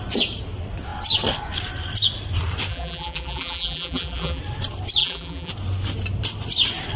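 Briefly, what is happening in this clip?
Small birds chirping.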